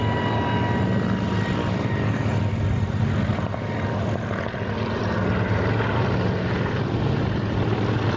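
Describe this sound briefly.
Kamov Ka-26 coaxial-rotor helicopter in display flight, its twin radial piston engines and rotors giving a steady low drone with a thin whine over it that drifts slightly in pitch.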